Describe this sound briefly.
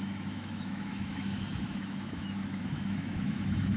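Kubota DC70 rice combine harvesters' diesel engines running steadily as the machines travel across the field, a constant low hum.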